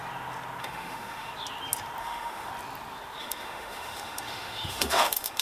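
Steady outdoor background noise with faint short bird chirps about once a second, and a few sharp clatters near the end.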